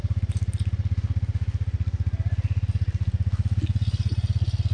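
Small step-through motorbike engine running steadily close by, a rapid even putter of about a dozen beats a second.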